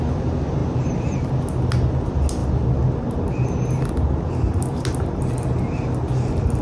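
A few sharp, light clicks from a metal link watch bracelet being fitted to a watch case, over a low steady background hum.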